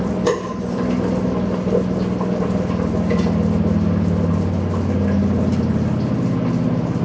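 Potato goulash simmering in an uncovered pot: a faint steady bubbling over a low hum, with a few small clicks.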